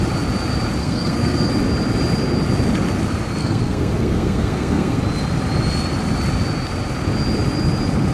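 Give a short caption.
Rock buggy's engine running hard under heavy load as it strains against a tow strap tied to a heavy loader, with tyres churning dirt.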